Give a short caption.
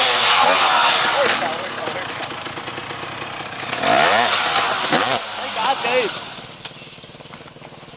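Dirt bike engine revving hard under load on a steep dirt hill climb.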